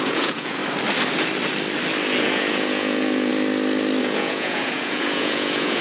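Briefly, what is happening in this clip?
Honda RS150's single-cylinder engine running under way.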